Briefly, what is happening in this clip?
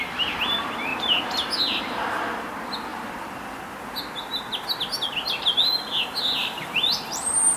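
Male house finch singing: several long phrases of quick, warbled, sliding notes, a few ending in a higher rising note.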